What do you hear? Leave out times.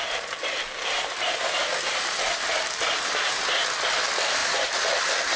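Lionel O-gauge Hudson locomotive and its six passenger cars running on FasTrack: a steady metallic rolling rumble of wheels and motor with a fast, even clatter.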